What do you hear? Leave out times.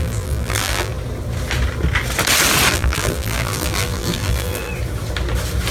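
Kittens scrambling and pouncing on crumpled brown packing paper.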